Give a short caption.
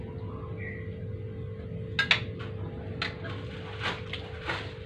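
A metal ladle knocking and clinking against a wok and a serving plate while food is dished out.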